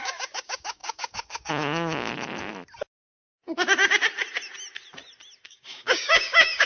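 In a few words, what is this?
laughter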